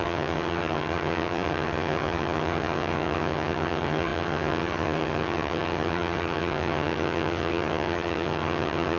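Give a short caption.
Large marine diesel engine running steadily in a boat's engine room as it warms up: a loud, even drone with a constant hum underneath.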